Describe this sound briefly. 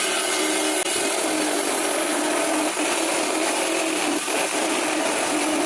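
Lapidary trim saw running with its blade spinning freely.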